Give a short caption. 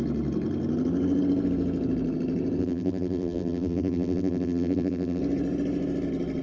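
Simulated truck engine sound from an ESS-DUAL+ sound module in a RedCat Gen8 RC crawler: a steady low engine note whose pitch dips and rises a little several times as the throttle changes while it crawls over rock.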